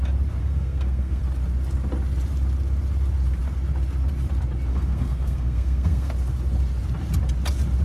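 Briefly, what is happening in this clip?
Heard from inside the cab of a 2005 Jeep Wrangler Rubicon, its 4.0-litre straight-six driving slowly over a rough dirt trail: a steady low engine and drivetrain rumble with scattered light rattles and clicks.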